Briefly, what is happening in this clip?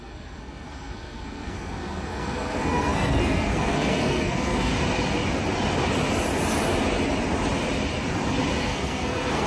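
Sydney Trains K-set double-deck electric train passing.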